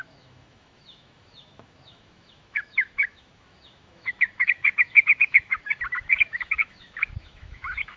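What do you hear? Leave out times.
Young yellow-vented bulbul (trucukan) calling in bouts of rapid chattering notes, with short gaps and single brief bursts between them.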